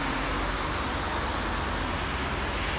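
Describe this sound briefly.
Steady road-traffic noise.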